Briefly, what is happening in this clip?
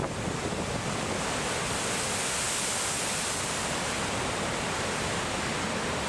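Heavy storm surf breaking against a rocky shore, a steady, unbroken rush of crashing waves with wind noise on the microphone.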